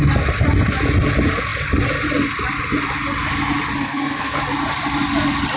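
Yamaha V6 200 outboard motor running steadily at speed as a boat planes, a constant low hum under the loud rush of water churning in the wake.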